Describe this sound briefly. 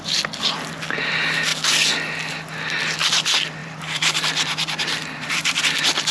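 Knife cutting and scraping as the hide is skinned back from a wild hog carcass: irregular scrapes and rustles.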